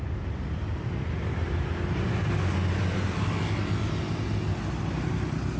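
Motor vehicle traffic: a steady low engine rumble, with a vehicle passing that swells louder about two and a half seconds in and then fades.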